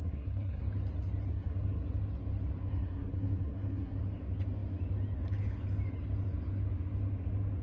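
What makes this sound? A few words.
bird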